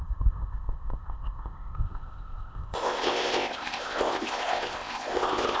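Muffled underwater sound from a camera held submerged in a creek: a low rumble with soft knocks. About halfway through it switches abruptly to open-air splashing and sloshing close by, from wading in shallow creek water.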